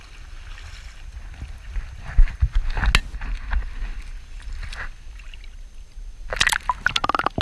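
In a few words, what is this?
water splashing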